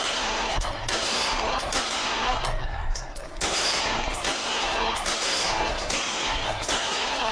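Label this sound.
pistol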